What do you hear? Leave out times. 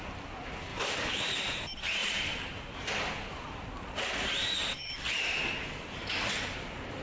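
Plastic film packaging of disposable surgical masks crinkling and rustling as it is handled, in several bursts with brief squeaks of film rubbing on film.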